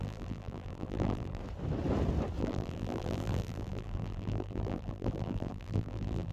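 Strong storm wind buffeting the microphone in uneven gusts, with a choppy sea splashing and breaking against shoreline rocks. The wind and surf are loudest about two to three seconds in.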